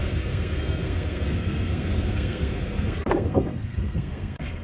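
Low, steady rumble of a Matterhorn Gotthard Bahn narrow-gauge train, heard from inside the carriage. A little over three seconds in, the sound breaks off for a moment, and near the end a thin, steady high tone begins.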